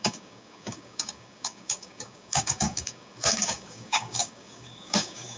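Typing on a computer keyboard: irregular keystroke clicks in short runs, with pauses between them.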